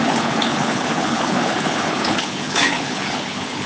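Breadcrumb-coated chicken-and-potato donuts sizzling steadily as they deep-fry in hot oil, now golden and ready to come out. A metal slotted spoon clicks lightly against the pan a few times, most sharply near the end.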